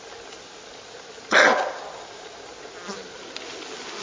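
An animal's single short, loud bark-like call about one and a half seconds in, over faint steady background hiss.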